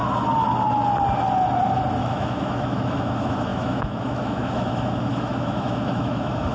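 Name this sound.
siren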